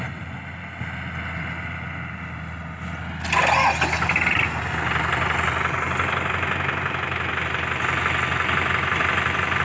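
Kubota MU4501 tractor's four-cylinder diesel engine running at idle, with a loud burst of noise about three and a half seconds in, after which the engine runs louder and steady.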